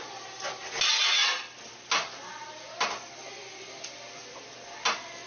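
Knife cutting fresh pineapple on a cutting board: a clattering burst about a second in, then single sharp knocks of the blade on the board about once a second.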